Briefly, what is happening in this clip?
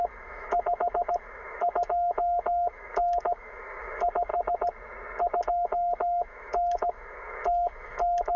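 Morse code (CW) from the Penntek TR45L HF transceiver's speaker: a keyed tone of dits and dahs over steady band hiss.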